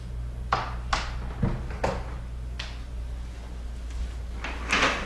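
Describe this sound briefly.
A few separate knocks and clicks.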